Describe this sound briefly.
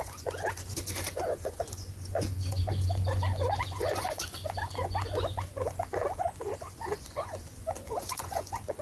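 Francolins pecking seed off a wooden stump: a faint, irregular patter of quick beak taps and scratches.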